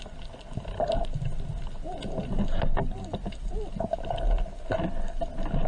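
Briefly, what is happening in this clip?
Underwater sound picked up by a camera in its waterproof housing: a steady low water rumble with scattered sharp clicks and knocks.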